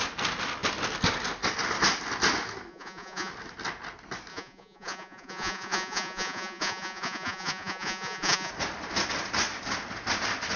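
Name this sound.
paper bag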